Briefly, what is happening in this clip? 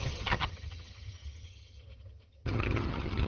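Mountain bike riding fast down a dirt trail, heard from a GoPro on the rider: wind buffeting the microphone and knobby tyres rumbling and jolting over the dirt.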